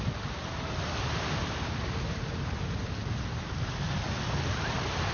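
Small sea waves washing through the shallows, the surf swelling and easing, over a steady rumble of wind on the microphone.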